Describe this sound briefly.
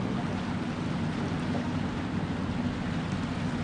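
Steady drone of several motorboat engines out on the water, mixed with wind on the microphone.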